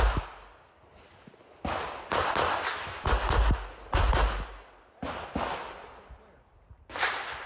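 Compact pistol fired in rapid succession, about a dozen shots, mostly in quick pairs, each shot with a short echoing tail. The shots are spaced a second or so apart, with the last one a little after seven seconds in.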